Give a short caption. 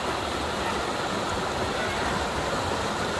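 Oak Creek's water rushing steadily over rock, a continuous even hiss of flowing water.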